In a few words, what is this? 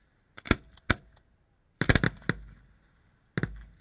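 fireworks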